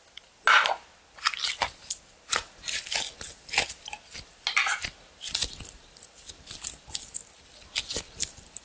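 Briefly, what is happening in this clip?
Clear slime being worked by hand: scattered sticky crackles and pops, a couple of louder snaps early on.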